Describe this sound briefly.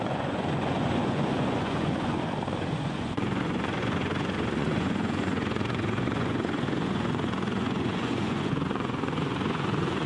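Large military transport helicopter running close by, a loud steady rotor thrum and rush.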